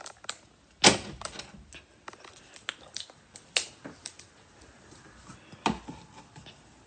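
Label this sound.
snack wrapper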